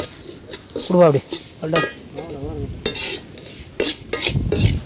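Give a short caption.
A long steel ladle scraping and clinking against an iron kadai as a coconut seasoning is stirred and sautéed over a wood fire, with a light sizzle.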